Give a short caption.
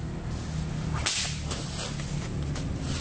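A few sharp whip-like cracks of lashing strikes.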